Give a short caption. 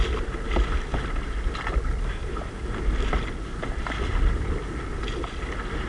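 Sit-on-top kayak being paddled through choppy water: paddle blades dipping and splashing at irregular strokes, and water slapping the hull, over a steady low rumble.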